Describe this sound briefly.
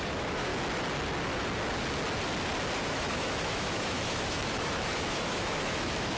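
Loud, steady rush of wind and motor noise from an RC SU-25 model jet in flight, picked up by a camera riding in its canopy and overloading the microphone.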